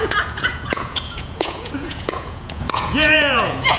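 A pickleball rally: a series of sharp hollow pops from paddles striking the plastic ball and the ball hitting the court, roughly two-thirds of a second apart. Near the end a voice lets out a falling cry as the rally ends.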